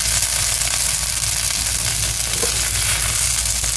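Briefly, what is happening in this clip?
Chicken tikka pieces sizzling in a hot frying pan as they are scraped out with a spatula.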